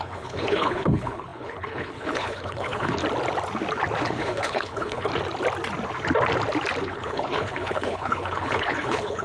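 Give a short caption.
Steady patter of rain and dripping water on and around a plastic Lifetime kayak as it moves on the river, with a few louder knocks or splashes against the hull now and then.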